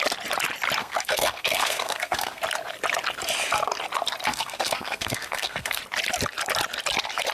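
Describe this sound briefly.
A dog lapping and slurping kibble soaked in liquid from a bowl: a rapid, continuous run of wet licks and clicks.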